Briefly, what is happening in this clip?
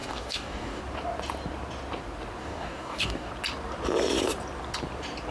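Close-miked chewing and biting of food, with scattered small mouth clicks and smacks.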